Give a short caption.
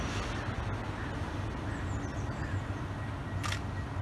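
DB Regio double-deck regional train standing at the platform with its on-board equipment running: a steady low hum.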